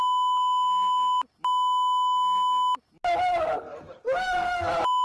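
Censor bleep: a loud, steady, high beep switched on and off sharply, masking speech. It runs for about the first three seconds with a short break halfway, gives way to about a second and a half of shouting, then comes back near the end.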